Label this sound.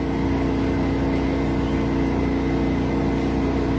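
machine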